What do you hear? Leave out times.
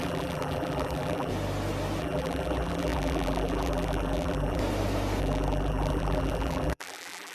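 Steady, loud drone of a Tu-95 bomber's NK-12 turboprop engines and contra-rotating propellers, heard from inside the aircraft, with a deep, even hum under a rushing noise.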